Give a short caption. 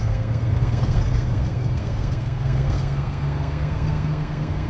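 Sports car engine accelerating.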